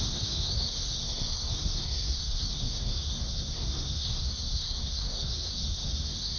崑崙公園, Shalun St., Banqiao Dist. - in the Park
Cicadas called, in the Park
Binaural recordings
Sony PCM D50 + Soundman OKM II